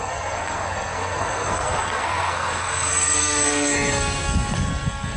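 Electric motor and propeller of a radio-controlled model glider running as it flies past, a whine whose tones fall in pitch a little after the middle as the model passes.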